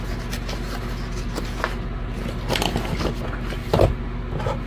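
Pages of a spiral-bound pattern book being leafed through with faint rustles and clicks, then the book laid open flat on a cutting mat with a sharp knock about four seconds in.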